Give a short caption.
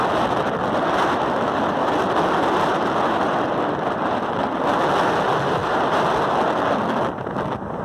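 Motorboat under way, heard mostly as loud, steady wind buffeting the microphone, mixed with water rushing along the hull.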